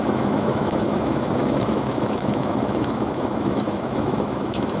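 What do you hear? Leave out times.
A wood fire burning in a kettle grill, crackling and popping irregularly with sharp snaps over a steady low rush.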